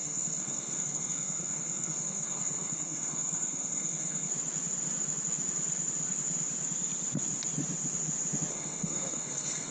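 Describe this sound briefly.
Steady high-pitched drone of insects calling from the marsh vegetation, unbroken throughout, with a few sharp knocks and clicks of gear handled in a plastic kayak.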